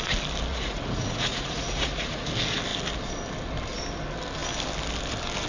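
Pot of chicken broth heating toward a boil on the stove: a faint steady hiss with light, irregular ticking of small bubbles.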